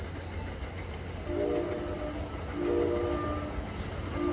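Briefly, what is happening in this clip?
NJ Transit Comet V push-pull train rolling away, its wheel and track rumble fading.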